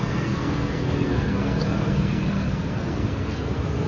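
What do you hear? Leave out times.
Steady background of road traffic at a market.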